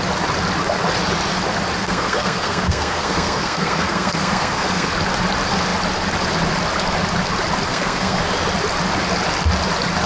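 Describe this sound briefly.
Stream water running steadily, with two short soft knocks along the way.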